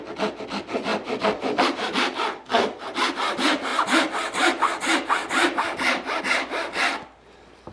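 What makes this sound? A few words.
hand saw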